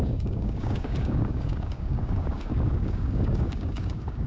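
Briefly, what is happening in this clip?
Wind buffeting the microphone over electric mountain bike tyres crunching along a snowy trail, with the bike rattling.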